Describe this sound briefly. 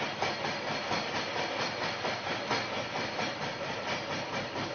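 Vertical milling machine face-milling the surface of a metal workpiece: a steady machine run with the cutter chattering through the metal.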